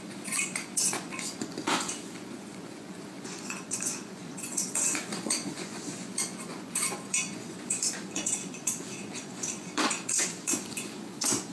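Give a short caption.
Irregular sharp metallic clinks and taps of a small shiny ornament ball as a Shiba Inu noses and paws it along the floor.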